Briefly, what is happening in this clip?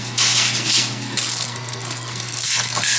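Steady low hum of kitchen equipment.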